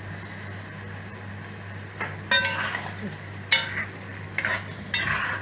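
A long metal spoon stirs and scrapes flaked tin mackerel with onions and tomato in a metal pot over a faint steady sizzle. From about one and a half seconds in, the spoon scrapes and knocks against the pot about five times.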